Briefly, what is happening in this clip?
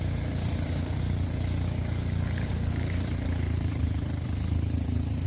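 A small boat's motor running steadily under way, with water rushing past the hull.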